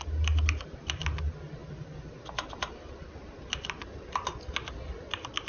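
Typing on a computer keyboard: quick runs of key clicks in short bursts, with brief pauses between them.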